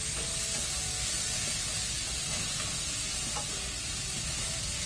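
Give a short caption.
Fresh chopped tomatoes and garlic sizzling in hot oil in a pan while a wooden spatula stirs them, with a few light taps and scrapes of the spatula against the pan. The sizzle runs steadily throughout.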